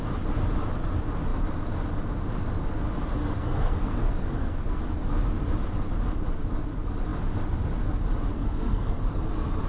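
Steady road and engine noise inside the cabin of a Mercedes minibus driving on a snow-packed road: a deep, even rumble with a hiss above it and no distinct events.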